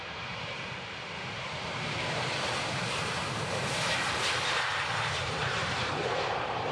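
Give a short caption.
Boeing 737-800's twin CFM56-7B jet engines at takeoff thrust as the airliner runs down the runway and lifts off.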